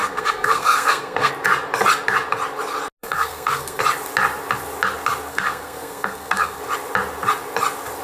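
Wooden spatula scraping and stirring minced garlic across a nonstick frying pan, about three strokes a second, over a light sizzle of the garlic frying in coconut oil. The sound cuts out briefly about two and a half seconds in.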